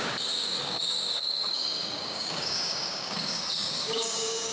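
A basketball is dribbled on a hardwood indoor court, the bounces coming again and again and echoing in the hall. Sneakers squeak high on the floor.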